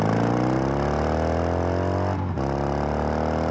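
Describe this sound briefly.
BMW R18's 1.8-litre two-cylinder boxer engine, heard from the rider's seat, accelerating through the gears.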